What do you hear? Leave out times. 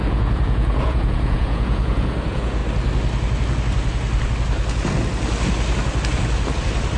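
Motorcycle running down a rough, wet, rocky mountain road, its engine mixed with tyre and road noise.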